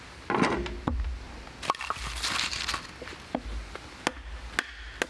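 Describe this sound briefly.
A knife being batoned through a stick of firewood.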